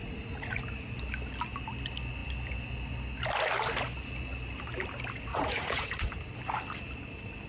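Hot-spring bath water splashing and trickling as someone moves in the tub: small drips and ripples, one louder splash about three and a half seconds in, then a few smaller splashes.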